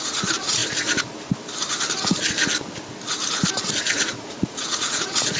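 Teeth being brushed with a manual toothbrush: quick scrubbing strokes in bouts of about a second, with short pauses between.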